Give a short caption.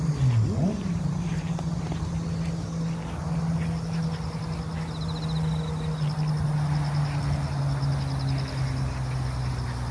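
A steady low engine drone, its pitch drifting slowly.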